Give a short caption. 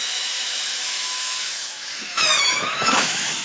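Electric plunge router running at high speed, its straight bit cutting a groove into a wooden board: a steady high whine over a hiss of cutting.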